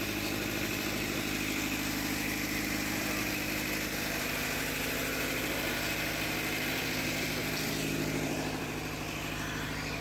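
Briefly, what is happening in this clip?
Diesel generator engine running steadily at constant speed, giving a continuous low hum.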